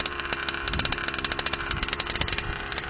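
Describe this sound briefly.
The 23cc two-stroke gas engine of a Smartech bigfoot RC truck running steadily through a DDM tuned exhaust pipe, a rapid, raspy firing. The owner says the engine still needs some tuning.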